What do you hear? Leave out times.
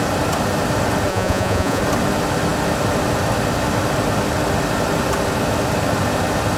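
Steady cockpit background noise of a Boeing 737 Classic full flight simulator during the climb after takeoff: an even rush with a faint steady hum.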